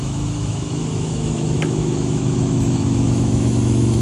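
A motor engine running steadily with a low hum, slowly growing louder.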